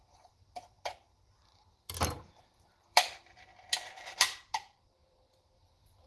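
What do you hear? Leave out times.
Upturned aluminium can of half-frozen Sprite shaken and tapped against a plastic cup to work the icy slush out: irregular knocks and clicks in clusters.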